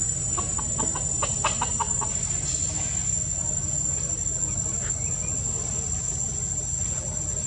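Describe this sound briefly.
Forest ambience: a steady high-pitched insect drone.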